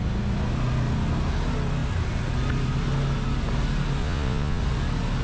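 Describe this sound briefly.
Side-by-side UTV engine running steadily as the machine drives along a dirt trail, with the noise of the ride underneath.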